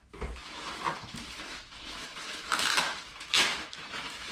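Winch kit parts being unpacked: packaging crinkling and rustling, with clinks of metal mounting hardware. Two louder bursts come about two and a half and three and a half seconds in.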